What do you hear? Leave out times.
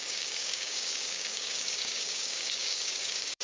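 Dry-aged rib steak sizzling in a hot pan.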